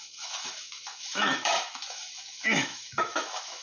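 Household items and packaging being handled and moved about, giving a few short clatters and rustles.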